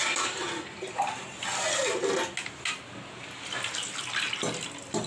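Water poured from a steel vessel into an aluminium pressure cooker holding sautéed mutton bones, loudest in the first moments, with a few clicks of metal against the pot.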